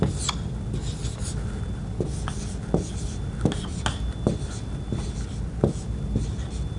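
Dry-erase marker writing on a whiteboard: irregular short strokes and taps of the marker tip as letters are drawn.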